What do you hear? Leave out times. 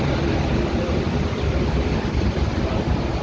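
Indian Railways passenger train running with a steady low rumble.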